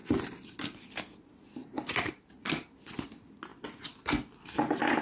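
A deck of oracle cards being shuffled by hand: irregular short flicks and slaps of card against card, with a busier cluster near the end.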